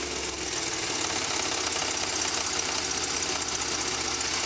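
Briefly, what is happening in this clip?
Van engine running, heard through the open doghouse: at idle.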